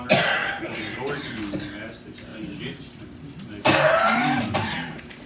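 A man coughing twice, once about half a second in and again, longer, about two-thirds of the way through, with faint, indistinct speech in between.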